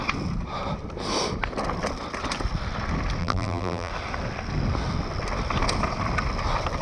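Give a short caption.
Mountain bike running fast down a dry dirt trail. Tyre rumble and wind noise on the bike-mounted or helmet camera's microphone carry on throughout, with frequent clicks and knocks as the bike rattles over rocks and roots.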